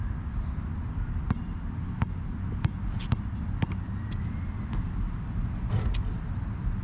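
A Molten BG3800 basketball bouncing on an outdoor court, about ten sharp slaps at an uneven pace of roughly one or two a second, over a steady low rumble.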